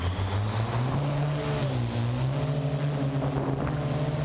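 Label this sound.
quadcopter drone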